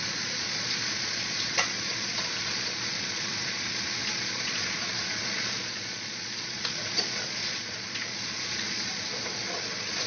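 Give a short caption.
Steady frying sizzle while soaked basmati rice and vegetables are stirred slowly with a metal spoon in an aluminium pot; the spoon clicks against the pot a few times.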